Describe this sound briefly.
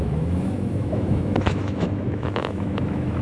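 Small boat's engine running steadily.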